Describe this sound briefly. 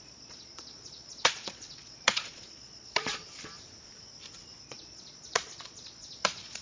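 Steady, high-pitched chirring of insects, with about a dozen sharp knocks at irregular intervals, most of them in the first two-thirds.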